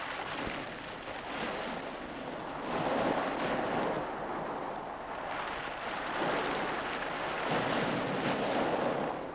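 Sea surf: waves rolling in and breaking on a pebble beach, a rushing noise that swells about two and a half seconds in and again in the second half.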